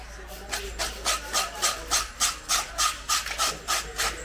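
A blade scraping the scales off a large cobia, a steady run of quick rasping strokes at about four a second, starting about a second in.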